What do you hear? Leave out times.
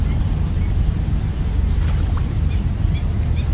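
Outdoor wind buffeting the microphone as a steady low rumble, with a thin steady high whine and a few faint chirps over it.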